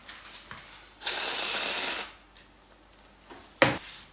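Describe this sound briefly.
Soft scrapes and taps of ice cream rolls being handled and packed into a paper cup.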